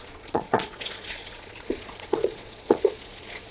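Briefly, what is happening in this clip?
A wooden spatula stirring mashed potato and egg in a frying pan, with a faint sizzle of oil and a few light knocks of the spatula against the pan.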